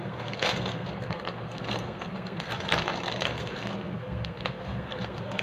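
Rustling and irregular small clicks of a parcel's packaging being handled and opened by hand.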